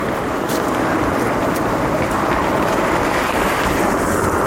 a woman walks through a narrow street at the time of shops closure: doors are locking and rolling shutters closing with their noisy crack
2 November, ~19:00